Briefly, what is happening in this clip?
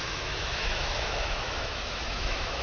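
Boeing 737-500's CFM56 jet engines running loud and steady as the airliner rolls along the runway, a dense roar with a deep rumble underneath.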